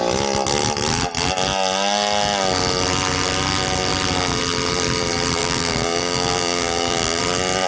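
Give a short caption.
Two-stroke chainsaw at high revs ripping lengthwise through a felled acacia log, its engine pitch wavering as the chain bogs and frees in the cut.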